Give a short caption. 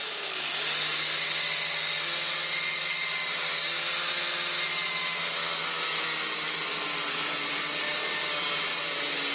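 Small corded grinder with a cut-off wheel running at high speed, with a steady high whine, cutting through the outer sheet-steel panel of a truck's cab corner and rocker.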